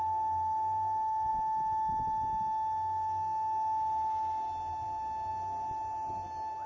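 High-speed spindle of a mini CNC engraving machine whining at a steady high pitch while its engraving bit cuts an outline into a metal plate.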